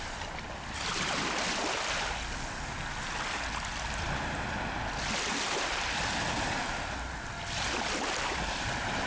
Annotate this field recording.
recording morning sea just right at the sea:)